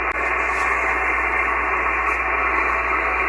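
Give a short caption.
Steady static hiss from an ICOM IC-7300 HF transceiver's speaker with no station coming through, the band noise cut off sharply above about 3 kHz, over a low steady hum.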